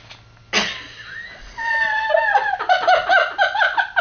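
A woman's sudden gasp, then a high-pitched squeal that breaks into rapid giggling, about three to four bursts a second.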